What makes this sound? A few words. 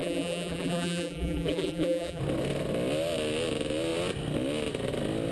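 motorcycle engine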